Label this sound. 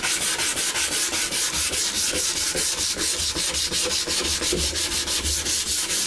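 sandpaper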